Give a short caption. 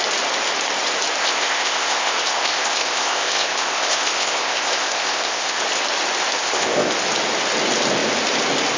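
Steady rain falling on a river's surface, a dense even hiss.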